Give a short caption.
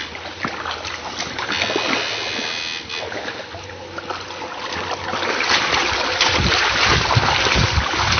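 Susan 1030 electrofishing unit giving a high electrical whine that switches on and off several times, over water sloshing as it is worked through the water.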